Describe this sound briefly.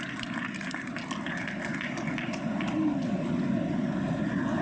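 Audience applauding, growing a little louder.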